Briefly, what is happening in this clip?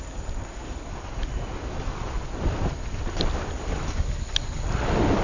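Mountain bike riding fast down a dirt forest trail: wind buffeting the helmet camera's microphone over the rumble of tyres on dirt, with scattered rattles and clicks from the bike.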